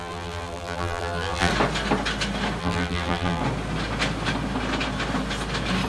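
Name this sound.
tractor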